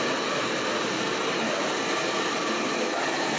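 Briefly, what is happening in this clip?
Handheld hair dryer running steadily, blowing on a short haircut during blow-dry styling.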